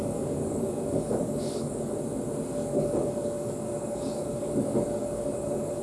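Cab of an ES2G Lastochka electric multiple unit under way: steady running rumble with a held whine, and an occasional knock every second or two.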